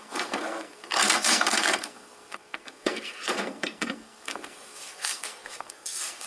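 Hard plastic toys being handled and moved on a plastic playset: a quick clattering run of clicks about a second in, the loudest part, then scattered clicks and light rubbing.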